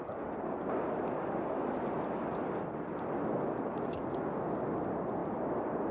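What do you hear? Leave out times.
Volcanic eruption sound.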